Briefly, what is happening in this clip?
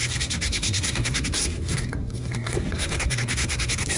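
Light hand sanding of a dried edge-paint base coat on a tab's edge with a fine sanding sponge, smoothing out lumps before the colour coat.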